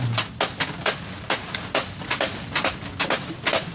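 Machetes hacking through bundles of odot (dwarf elephant grass) stalks held in the hand, a quick irregular run of sharp chops, about three or four a second from two people cutting at once. This is forage being chopped by hand for silage in place of a chopper machine.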